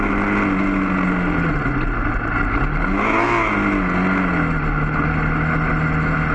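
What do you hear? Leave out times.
Motorcycle engine heard from on board, running continuously, its revs rising and falling again and again with the throttle.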